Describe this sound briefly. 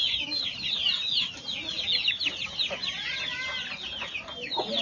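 Young kampung (Indonesian village) chickens peeping: many short, high, falling chirps in a fast, unbroken stream.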